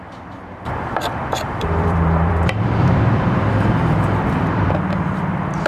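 Small knife working along lamb rib bones on a wooden cutting board while frenching a rack of lamb: scraping with a few sharp clicks and taps, two of them louder, over a steady low hum.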